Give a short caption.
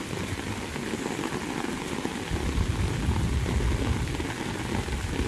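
Heavy tropical rain falling steadily on a paved road and vegetation, a dense, even hiss.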